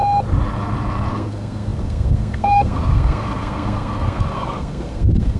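Treat & Train remote treat dispenser sounding its short reward beep twice. Each beep is followed by a second or two of its motor whirring as it turns the dish to drop treats. A dull thump near the end.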